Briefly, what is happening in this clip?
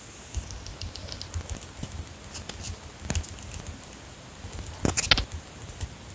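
Sparse, faint clicks and knocks of hard plastic Littlest Pet Shop figures being handled and set down.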